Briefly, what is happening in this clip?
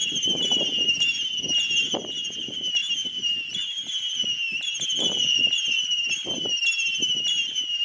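Festival 240-shot barrage firework firing a long salvo of whistling shots.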